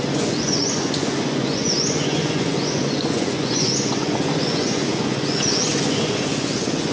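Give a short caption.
Outdoor ambience: steady low background noise.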